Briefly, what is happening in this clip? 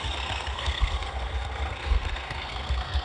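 Simulated Class 37 diesel engine sound from a Hornby HM7000 sound decoder, played through the model locomotive's small speaker, with the low rumble of model train wheels on the track. It grows slightly fainter as the train moves away.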